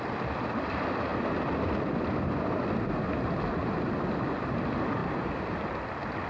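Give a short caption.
Steady rushing noise of wind and ocean surf, with no distinct events standing out.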